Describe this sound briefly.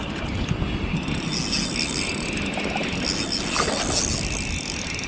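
Spinning fishing reel being cranked to bring in a hooked fish, the gears whirring with scattered clicks and knocks.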